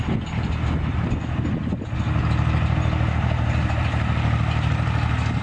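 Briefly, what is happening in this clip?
Massey Ferguson 135 tractor engine running at a steady speed as it tows a chain pasture harrow over grass, with a few brief breaks in the sound.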